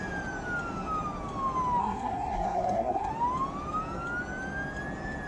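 Emergency siren in wail mode, sweeping slowly down and back up, with one full cycle in a little over five seconds, over steady road and engine noise.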